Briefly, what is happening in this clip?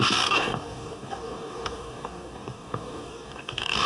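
Hot glue gun trigger squeezed in four short bursts, in two pairs, with small clicks of tumbled crystals being picked up and set down.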